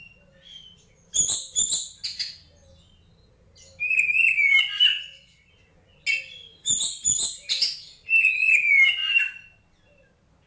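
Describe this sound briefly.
Oriental magpie-robin (kacer poci) singing loudly in repeated phrases of whistles and chattering notes.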